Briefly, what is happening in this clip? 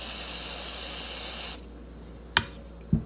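Aerosol carb cleaner sprayed through its red extension straw into a Holley 4412 two-barrel carburetor.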